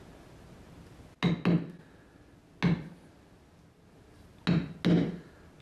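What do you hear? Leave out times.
Mallet blows on a leather stamping tool pressing a pattern into tooled holster leather laid on a stone slab.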